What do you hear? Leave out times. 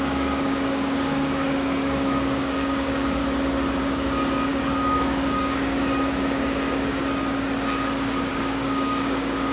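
Airport apron noise: a steady, even-pitched hum from a parked jet airliner and its ground equipment, with a baggage tractor's engine running as it tows a train of cargo containers.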